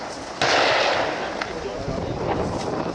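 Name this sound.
rifle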